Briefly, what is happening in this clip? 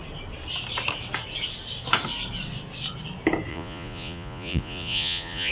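Light handling noises: a plastic lid lifted off a glass blender jar and a plastic bowl set down beside it, a scatter of small clicks, knocks and rustles. Short high chirps come and go between them. The blender motor is not running.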